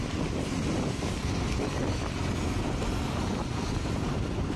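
Wind rushing over the microphone of a moving motorcycle, with the bike's engine and the tyres on a wet road underneath, a steady loud noise throughout.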